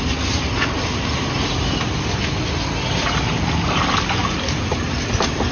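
Water being splashed and dribbled by hand over a large catla fish on a wooden stall counter, with a few small wet knocks, over a steady low outdoor rumble.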